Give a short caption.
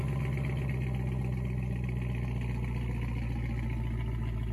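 Cadillac CTS-V's supercharged 6.2 L V8 through Black Widow Neighborhater mufflers, cold-started.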